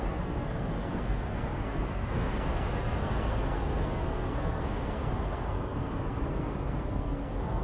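Steady outdoor city street noise: an even rumble, heaviest in the low end, with no distinct events standing out.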